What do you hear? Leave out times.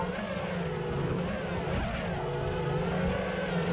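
FPV quadcopter's brushless motors and propellers whining.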